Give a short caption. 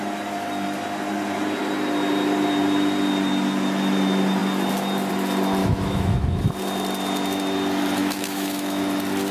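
Shark Powered Lift Away NV681UKT bagless upright vacuum running at full suction with its motorised floor head, sucking up rice and couscous from a carpet: a steady hum and hiss.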